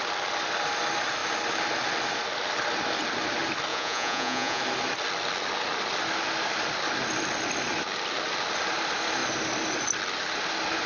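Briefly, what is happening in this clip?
Metal lathe running under cut, its tool cutting a ring groove into the face of a large spinning steel disc.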